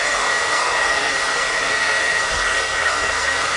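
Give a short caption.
Handheld hair dryer running on its cold-air setting: a steady rush of air with a constant high whine from the motor.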